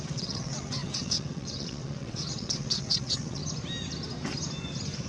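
Small birds chirping in short bursts of high notes, busiest around the middle, over a steady low hum.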